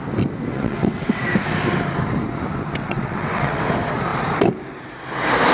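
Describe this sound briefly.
Wind on the microphone and road rumble from a bicycle-mounted camera while riding.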